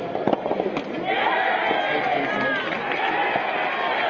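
Sharp pops of a soft tennis racket striking the soft rubber ball, a serve and a return in the first second, followed by loud shouting voices of players and supporters.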